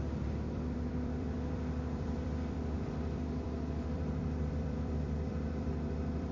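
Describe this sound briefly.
Inside a city bus as it drives along: the engine and drivetrain give a steady hum with several held tones, over road noise.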